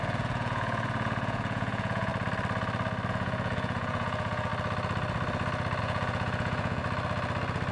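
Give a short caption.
Walking tractor's single-cylinder diesel engine running steadily, a loud chugging drone as it strains to pull a loaded trailer through deep mud.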